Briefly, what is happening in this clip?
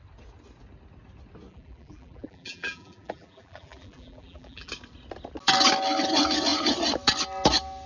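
Oil sizzling in a metal wok while a metal spatula scrapes the pan, making it ring.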